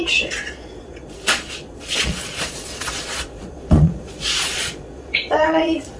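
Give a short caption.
Eggs being cracked into a Thermomix bowl.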